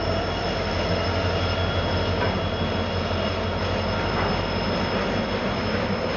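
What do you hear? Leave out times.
WDG-4D (EMD JT46ACe) diesel-electric freight locomotive passing close by.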